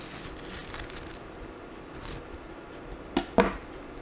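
Serrated knife sawing through the crisp fried crust of a nori-wrapped chicken piece on a wooden cutting board, crackling, with two sharp knocks near the end.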